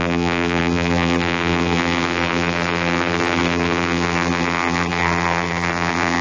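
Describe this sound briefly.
An engine running steadily.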